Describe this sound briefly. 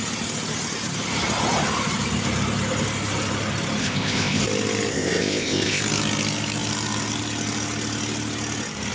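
Motorcycle engine running under way, with wind hiss on the microphone.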